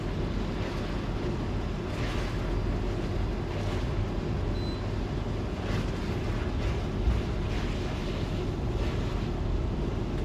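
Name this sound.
tongs in skillet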